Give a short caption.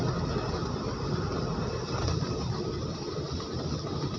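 Steady low rumble of a moving road vehicle's engine and tyres, heard from on board.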